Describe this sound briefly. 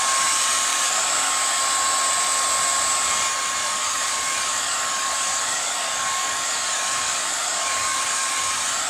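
Handheld hair dryer running steadily on damp long hair, a constant rush of air with a steady whine from its motor.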